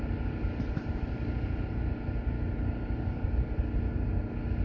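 Wind buffeting the microphone: a steady low rumble that swells and dips with the gusts, with a faint steady hum underneath.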